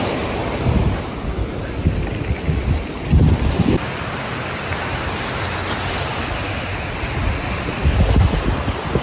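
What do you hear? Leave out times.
Ocean surf breaking on a beach, a steady wash of noise, with wind buffeting the microphone in low gusts.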